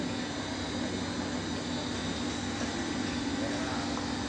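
Stretch film extrusion machines running: a steady machine drone with a strong hum and an even hiss, unchanging throughout.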